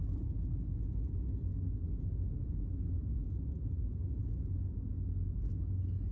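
Steady low rumble inside the cabin of an Airbus A320-family jet airliner as it rolls along the runway, easing slightly near the end.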